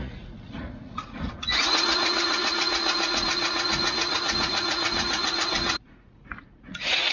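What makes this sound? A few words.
grease gun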